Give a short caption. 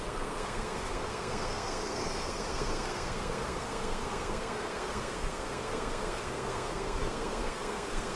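A swarm of honeybees buzzing steadily around an open hive.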